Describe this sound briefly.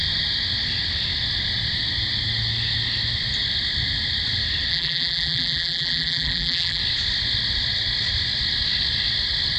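Night insect chorus of crickets: a steady high-pitched trilling, with fainter chirps repeating at regular intervals over a low rumble.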